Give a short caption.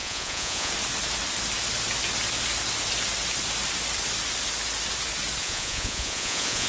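Sleet, rain mixed with wet snow, falling steadily on garden shrubs, leaves and ground.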